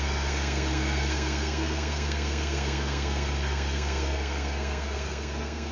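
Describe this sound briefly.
Caterpillar hydraulic excavator's diesel engine running steadily under load as it digs and loads a dump truck.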